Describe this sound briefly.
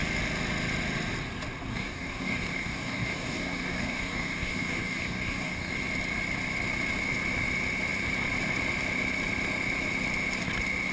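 KTM 950 Super Enduro's 950cc V-twin engine running under way, over a steady rush of wind and road noise.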